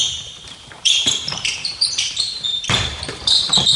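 Basketball play on a wooden gym floor: sneakers squeak in short high chirps, and a basketball thumps on the floor a few times.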